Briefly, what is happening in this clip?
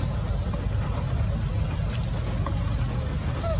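A steady, high-pitched chorus of insects over a low rumble, with a few faint short chirps.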